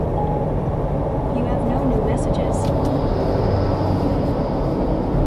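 Steady road and engine noise inside the cabin of a Ford Ranger Bi-Turbo pickup, with its 2.0-litre twin-turbo four-cylinder diesel, cruising at expressway speed.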